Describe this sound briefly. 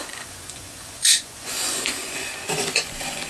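Craft knife blade drawn through leather along a metal ruler, a light scratchy cutting sound with small ticks.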